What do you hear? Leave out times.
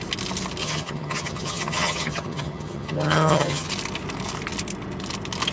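Cookie packaging crinkling and rustling in irregular bursts as it is handled and opened.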